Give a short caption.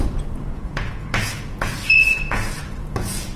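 Chalk writing on a chalkboard.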